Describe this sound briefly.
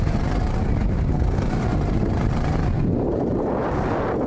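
Go-kart running at speed on an indoor track, heard from the driver's helmet.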